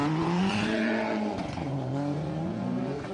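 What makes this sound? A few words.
rally car engine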